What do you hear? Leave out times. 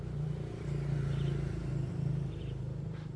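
A motor vehicle passing by.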